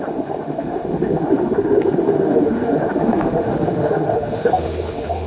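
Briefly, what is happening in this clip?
Underwater ambient sound picked up by the camera: a steady rushing, bubbling hiss of water.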